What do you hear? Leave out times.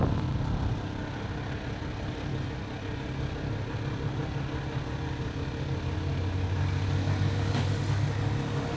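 Engine of a three-wheeled mototaxi running steadily while it drives along a road of concrete paving blocks.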